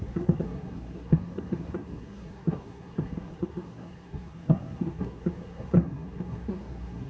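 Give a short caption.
Aerial firework shells bursting.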